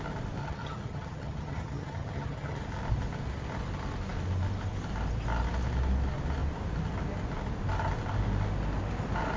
Skibbereen - Skibbereen after heavy rain
A night time recording from the back window of my apartment after a heavy rainfall. Birds, cars, drainpipes, sounds from houses and drunken people all mixing together.
Recorded onto a Zoom H5 with an Audio Technica AT2022 resting on a windowsill.
Munster, Ireland, 26 July 2020